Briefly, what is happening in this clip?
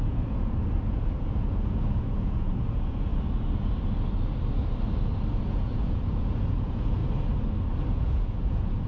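A car driving steadily at speed: an even low rumble of tyres and engine, with no changes.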